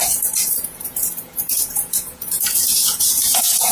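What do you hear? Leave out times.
Blue painter's tape being torn and rubbed down by hand onto a clock's glass face.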